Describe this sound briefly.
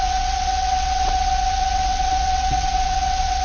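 A faint, steady pure tone held at one pitch throughout, over a low hum, with a few soft knocks.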